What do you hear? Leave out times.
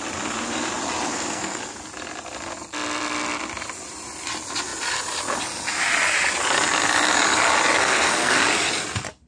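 First-year Lionel No. 60 toy trolley car running along its track: the steady mechanical sound of its small electric motor, gears and wheels on the rails.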